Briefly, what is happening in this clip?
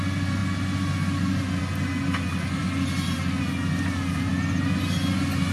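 Motor grader working.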